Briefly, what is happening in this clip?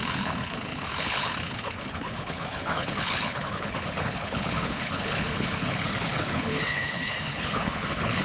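Steam train of open passenger cars rolling past and away, the cars' wheels grinding and squealing on the rails.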